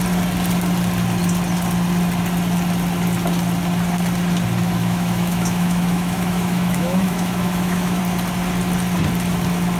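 Beef and bell peppers sizzling in a wok on a gas stove, a steady frying hiss over a constant low hum. A single short knock about nine seconds in.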